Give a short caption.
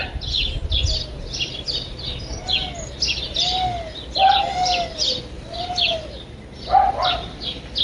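Songbirds chirping in quick, rapid falling notes.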